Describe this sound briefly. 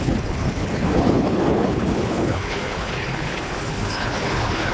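Cars driving on the road, with wind rushing over the microphone of a moving car and engine and tyre noise.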